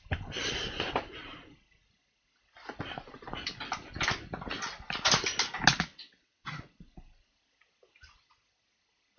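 Rustling and handling noise, with bumps and scrapes, in two stretches of a couple of seconds each, followed by a few separate small clicks and knocks.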